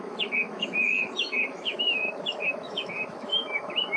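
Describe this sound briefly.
Chinese hwamei singing: two long runs of loud, rapid whistled phrases, with quick notes gliding up and down.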